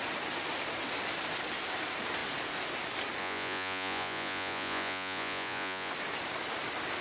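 Heavy rain falling steadily on mud, leaves and roofs: a loud, even hiss of downpour, with water pouring off a roof edge.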